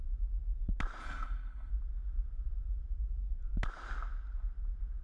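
Two gunshots about three seconds apart, each a sharp crack followed by a short fading echo.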